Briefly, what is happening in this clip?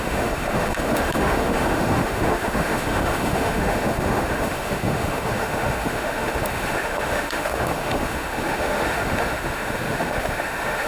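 Dog sled runners sliding over a packed snow trail: a steady hiss with wind on the microphone, and a few sharp clicks now and then.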